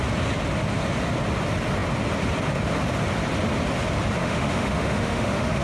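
Steady rushing of fast, muddy flash-flood runoff churning through a normally dry desert wash channel.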